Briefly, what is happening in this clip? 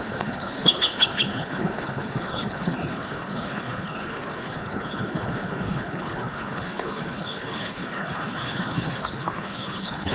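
Woodland ambience.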